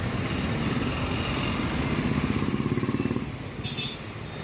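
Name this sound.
traffic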